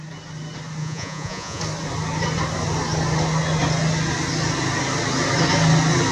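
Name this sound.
vehicle engine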